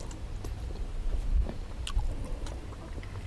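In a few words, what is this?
rooster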